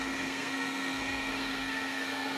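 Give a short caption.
Starwind SMG-5550 electric meat grinder running steadily under load, stuffing minced meat through its sausage attachment into a casing. The motor gives a constant hum with a thin, steady high whine above it.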